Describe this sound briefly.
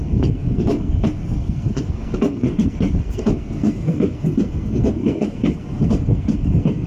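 Yellow Berlin U-Bahn small-profile train running past close by, its wheels clattering in quick clicks over rail joints and points under a steady rumble.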